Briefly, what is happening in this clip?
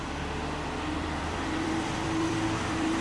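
Road traffic with buses running and moving off, their engine hum rising and falling.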